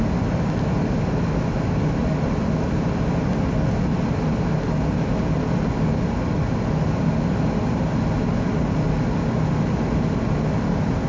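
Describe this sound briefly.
Steady, loud mechanical noise: an even rush with a strong low hum, like a machine or fan running.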